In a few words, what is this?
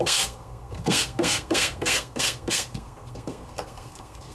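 sanding block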